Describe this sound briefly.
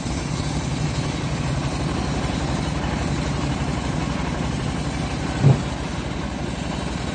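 Engine-driven homemade band sawmill running steadily, its engine note swelling louder in a couple of stretches.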